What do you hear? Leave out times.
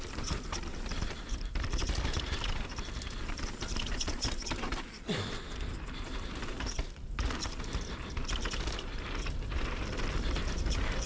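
Enduro mountain bike ridden fast over rough, technical singletrack: a continuous dense clatter and rattle of tyres, chain and frame over rocks and roots, over a low rumble. The clatter eases briefly a few times.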